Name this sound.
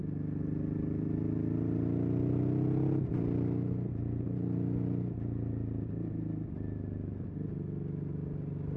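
motorcycle engine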